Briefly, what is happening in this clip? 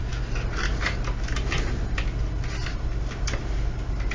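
Plastic speaker housing being handled and worked apart by hand: irregular small clicks and scrapes.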